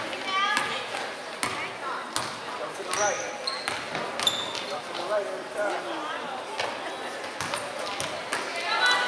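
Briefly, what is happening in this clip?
A basketball bouncing on a hardwood gym floor during play, with short high squeaks.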